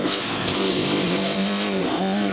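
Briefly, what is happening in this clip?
Yamaha YZ 144 two-stroke motocross bike pulling away and riding.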